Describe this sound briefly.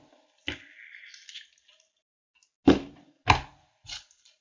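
Glittery slime with beads in it being squeezed and pressed flat by hand.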